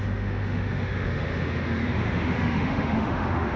Sound effects > Vehicles
Car 2025-10-27 klo 20.13.01
Car, Field-recording, Finland